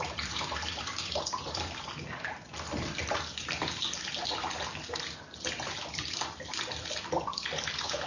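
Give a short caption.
Water running and splashing through an aquarium siphon hose as it draws water and debris out of a reef tank.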